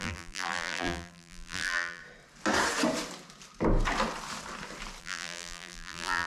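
A 4-inch pool trowel scraping wet plaster across a wall, laying on a first coat in repeated sweeping strokes about a second apart, with a quieter stretch in the middle.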